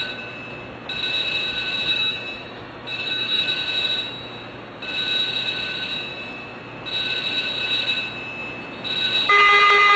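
Warning alarm in a short-circuit test bay, sounding a steady tone in one-second beeps about every two seconds, which signals that a test is about to be fired. Near the end comes a louder, lower horn-like tone lasting about a second.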